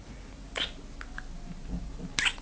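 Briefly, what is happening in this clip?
Close-miked mouth sounds: soft, scattered wet lip and tongue clicks.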